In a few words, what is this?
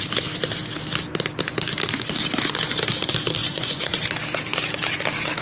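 gum package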